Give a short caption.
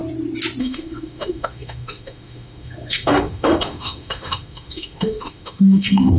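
Close-miked eating sounds: chewing with small, irregular wet clicks and lip smacks.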